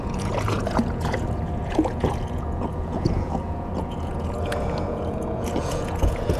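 A hooked jack splashing at the side of a kayak, with scattered small knocks and clicks of rod, reel and line against the hull, over a steady low hum.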